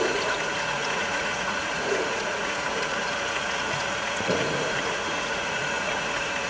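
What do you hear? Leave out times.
Underwater ambience heard through a camera housing: a steady hiss.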